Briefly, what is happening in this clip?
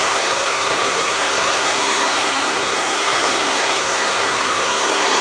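Handheld hair dryer switched on and blowing steadily at the hairline of a lace wig to dry the styling glue under the lace.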